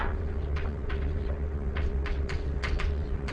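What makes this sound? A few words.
clicks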